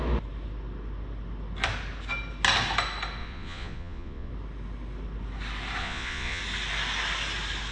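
Metal speed square clinking down onto a granite countertop several times, each contact ringing briefly. Then a scratchy stroke of about two seconds as a tool is drawn along the square across a luxury vinyl plank.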